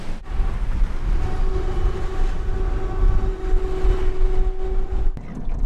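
Wind buffeting the microphone in a heavy low rumble, with a steady two-note hum from about a second in until just before the end.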